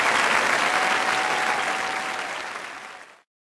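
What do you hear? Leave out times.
Studio audience applauding loudly after a performance ends.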